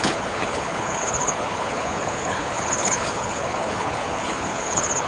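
An insect, cricket-like, chirping in short high-pitched trills, one about every two seconds, over a steady outdoor hiss. A few faint light knocks come from sliced banana stem pieces being handled in a wicker basket.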